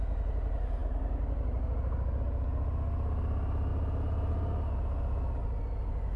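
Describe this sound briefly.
Harley-Davidson Fat Bob's Milwaukee-Eight 107 V-twin running at low speed with a deep, steady rumble.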